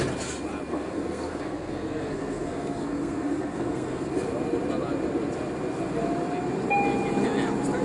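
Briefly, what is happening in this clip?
Cabin sound of a 2014 NovaBus LFS articulated hybrid bus (Cummins ISL9 diesel with Allison EP 50 hybrid drive) underway.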